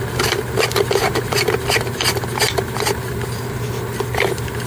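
Quick run of small clicks and rubs from hands gripping and twisting the plastic bowl of a Kobalt inline air filter, thinning out after about three seconds with one last click near the end, over a faint steady hum.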